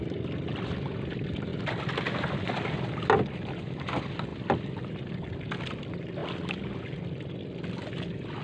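A boat's engine running steadily at sea, with two sharp knocks, the louder about three seconds in and another about a second later.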